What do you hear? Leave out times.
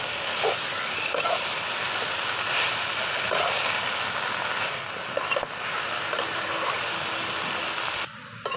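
Spice paste sizzling steadily in an aluminium karahi as bottle-gourd shoots and potato pieces are tipped in and stirred, with a metal spatula clicking and scraping against the pan now and then.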